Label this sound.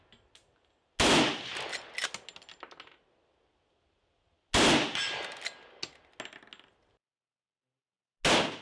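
rifle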